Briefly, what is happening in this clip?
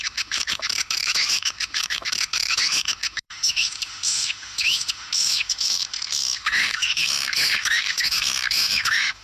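Swiftlets twittering and chirping in a dense, rapid chorus with sharp clicks, the kind of swiftlet call recording played to lure swiftlets into nesting houses.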